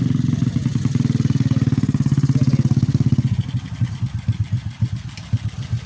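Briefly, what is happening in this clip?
Small motorcycle engines running on a dirt track.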